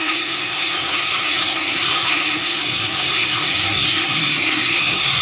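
Rail King toy train's small electric motor whirring as the locomotive pulls a long string of wagons, with its wheels rattling over the plastic track. The sound is steady and grows a little louder toward the end.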